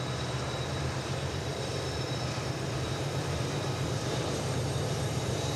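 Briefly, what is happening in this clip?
Diesel locomotives hauling a loaded coal train upgrade, working hard: a steady low engine drone over the rolling of the coal cars, with a faint thin wheel squeal on the curve.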